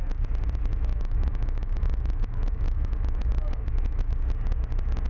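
Steady low rumble of an Amtrak passenger train running along the track, heard inside the moving car, with a rapid irregular crackle on top.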